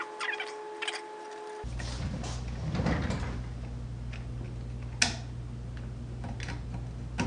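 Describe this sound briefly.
Small clicks and taps of a screwdriver and plastic parts being handled while the hotend shroud's screws are taken out and a printed probe mount is fitted.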